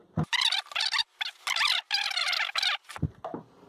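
Plastic on plastic squeaking and scraping in several broken high-pitched squeals as the inner container is pulled out of a small plastic car cooler.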